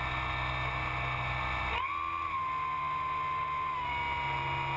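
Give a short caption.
Electric motor and propeller of a Kyosho Calmato 60 RC plane converted to electric power, heard from its onboard camera: a steady motor whine whose pitch moves up and down a few times as the throttle changes.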